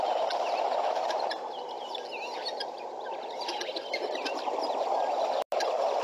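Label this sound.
guineafowl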